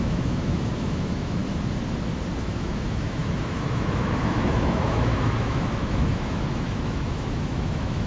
Cicadas sound, sound of the waves, In the parking lot
Zoom H2n MS+XY